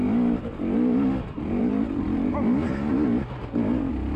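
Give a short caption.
KTM enduro dirt bike engine running under load, its revs rising and falling again and again as the rider works the throttle up a steep, loose rocky climb.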